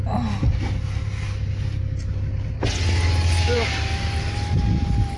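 A car's electric power window motor lowering the glass: a click about halfway in, then a steady whine for about three seconds as outside noise comes in, over the low hum of the idling engine.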